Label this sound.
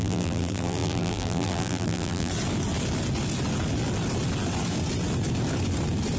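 motorcycles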